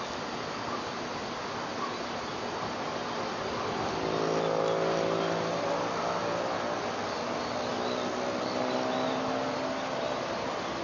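A motor vehicle's engine passing, growing louder to a peak about four seconds in and then fading, over steady outdoor background noise. A short high-pitched chirp repeats every one to two seconds throughout.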